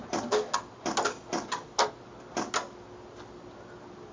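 Scattered airsoft fire: about a dozen sharp, irregular clicks and snaps in the first three seconds, then a lull.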